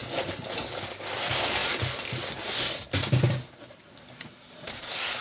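Rustling and scraping of packaging as a laptop held in foam end caps is lifted out of a cardboard shipping box, with a sharp knock and a dull bump about three seconds in.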